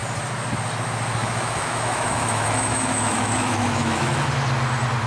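A distant engine passes by: a low hum that swells to a peak about halfway and then fades. A thin, steady high-pitched tone runs underneath and stops a little before the end.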